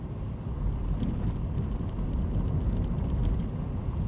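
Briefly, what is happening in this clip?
Car driving along an unpaved dirt-and-gravel road: a loud, steady low rumble of tyres and wind on the microphone, with scattered small clicks from the loose surface.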